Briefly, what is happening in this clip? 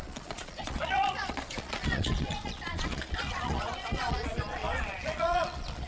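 A basketball bouncing on an outdoor hard court and players' sneakers running, with high-pitched girls' voices calling out during play.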